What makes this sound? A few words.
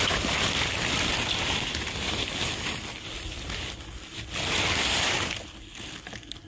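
rustling vegetation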